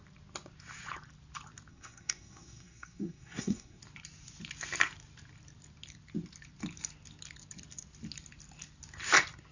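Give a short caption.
Shiba Inu eating soft wet meat chunks from a ceramic bowl: irregular licking and chewing, with scattered sharp clicks.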